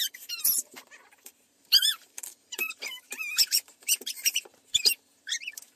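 A child's high-pitched squeals and squeaks in short, irregular bursts that rise and fall in pitch.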